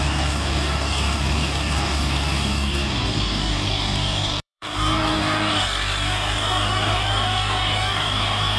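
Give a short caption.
Diesel tractor engines working hard in deep mud.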